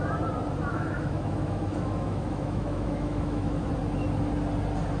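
Cabin running noise of an MTR Island Line Q-Train built by CRRC Qingdao Sifang, under way: a steady rumble with a hum held at one pitch.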